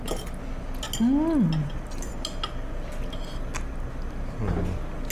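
Metal spoons and forks clinking and scraping against ceramic plates and bowls as diners mix and eat bibimbap, with a few sharp clinks scattered through. A short vocal "ooh" that rises and falls comes about one and a half seconds in.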